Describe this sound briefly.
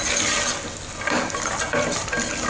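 A flat spatula stirring thick masala and green peas in an aluminium pressure cooker, scraping through the mix with about five sharp knocks against the pot.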